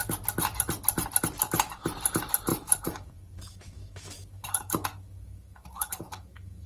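Hand vacuum pump being squeezed in quick strokes, clicking about three times a second for three seconds, then a few slower strokes. It is drawing vacuum on a diesel turbo's VNT actuator to pull its rod to full stroke.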